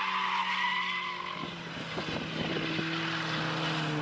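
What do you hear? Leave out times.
Ford Ka being spun hard in circles.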